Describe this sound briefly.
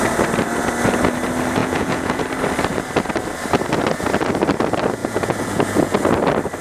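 Motorcycle on the move: wind buffeting the bike-mounted camera microphone over the engine running, whose note rises and falls a little.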